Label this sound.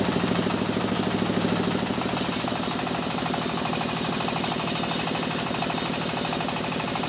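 band saw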